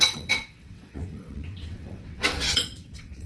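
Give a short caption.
Spoons clinking against soup bowls.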